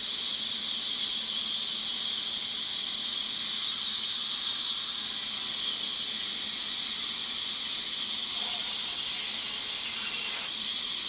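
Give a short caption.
Large vertical band saw cutting through a log: a steady, high-pitched hiss from the blade running through the wood.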